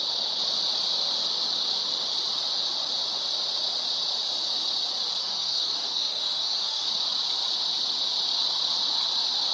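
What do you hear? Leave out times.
Steady high-pitched insect chorus over a soft, even hiss, with no distinct events.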